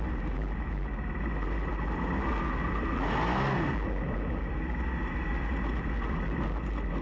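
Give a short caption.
Open-wheel dirt-track race car's engine running, heard from on board the car.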